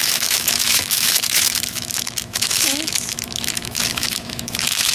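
Clear plastic bag around a new mobile phone crinkling in irregular crackles as it is handled and lifted out of its cardboard box.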